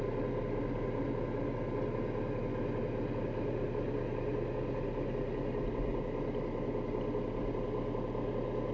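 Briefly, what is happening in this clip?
Boat motor running steadily, heard underwater: a constant low hum with a steady whine above it.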